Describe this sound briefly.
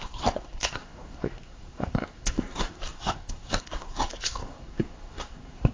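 Close-miked chewing of food, a dense run of crunches and wet mouth clicks.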